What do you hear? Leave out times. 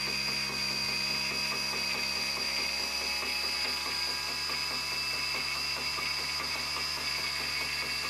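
Walking Cube robot's electric motor and gear drive running steadily, a mechanical whirring with a high whine. The whine climbs slightly in pitch over the last part as the supply voltage is turned up.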